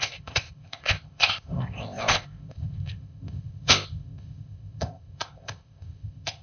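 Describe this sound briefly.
Small magnetic balls clicking and snapping together as they are placed by hand, a string of sharp, irregular clicks.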